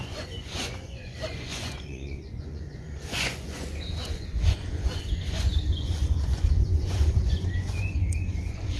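A baitcasting reel and rod being worked during a jerkbait retrieve: irregular soft clicks and handling knocks about every second. Faint bird chirps sit behind it, and a low rumble on the microphone grows from about halfway through.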